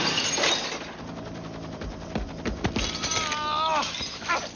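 A glass skylight shattering under struggling bodies: a loud crash of breaking glass that dies away within about a second. Scattered thuds and knocks follow, with a short pitched sound that bends about three seconds in.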